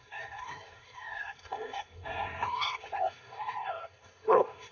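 A litter of puppies whining and yipping as they play-fight, with many short high-pitched calls bending up and down and overlapping. Then comes one loud, short bark about four and a half seconds in.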